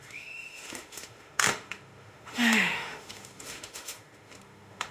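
Handling noise from an opened plug-in power supply and its DC cable being moved over a cutting mat: one sharp click about one and a half seconds in, then a few faint taps. A short sigh comes a little past halfway.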